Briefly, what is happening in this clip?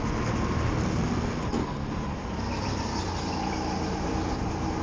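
Go-kart engine running hard around an indoor track, its note rising on the straights and dropping for the corners, over steady road and wind noise.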